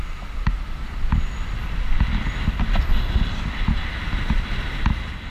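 Riding noise of a bicycle on a city street: a steady low rumble with irregular sharp clicks and knocks as the bike and camera rattle over the road.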